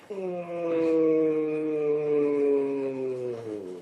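A man's voice holding one long, low howl-like note for about three and a half seconds, steady and then sliding down in pitch as it ends.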